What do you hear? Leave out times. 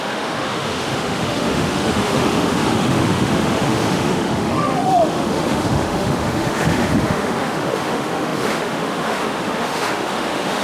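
Gentle surf washing up and back over a sandy beach, with wind buffeting the microphone.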